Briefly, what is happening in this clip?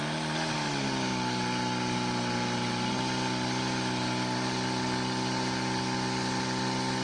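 Portable fire pump engine starting and revving.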